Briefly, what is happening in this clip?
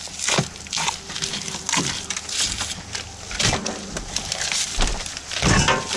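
A fillet knife cutting deer meat on a cutting board: quiet slicing and handling with scattered sharp taps and knocks.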